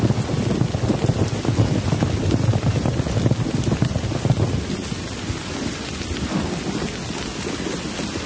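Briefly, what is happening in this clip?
Heavy rain pouring steadily in an African thunderstorm.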